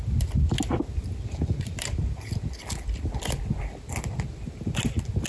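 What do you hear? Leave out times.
Irregular crunching and crackling of footsteps through dry leaves and brush.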